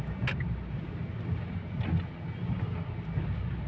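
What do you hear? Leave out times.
Car driving at low speed, heard from inside the cabin: a steady low engine and road rumble. Scattered sharp clicks and knocks and a faint regular ticking run through it.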